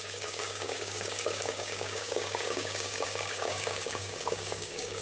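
Raw meat pieces sizzling in hot mustard oil with fried onions in a pressure cooker: a steady hiss with many small crackles and pops, the sear as the meat hits the oil.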